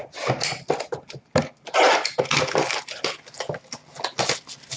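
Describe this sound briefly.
Packaging being torn open and handled as hockey card blaster boxes and packs are opened: crinkling and tearing of pack wrappers and cardboard, plus cards being shuffled.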